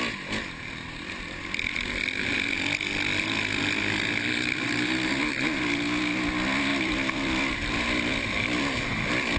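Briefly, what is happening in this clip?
Dirt bike engine heard close from the rider's position, revving up and down with the throttle.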